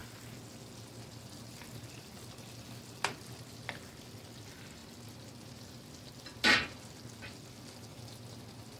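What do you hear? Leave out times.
Chicken, pasta and vegetables sizzling and simmering in sauce in a frying pan, a steady soft hiss with small scattered crackles.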